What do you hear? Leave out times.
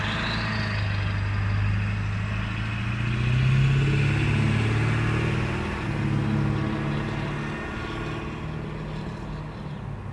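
Road traffic at an intersection: cars and trucks accelerating and passing.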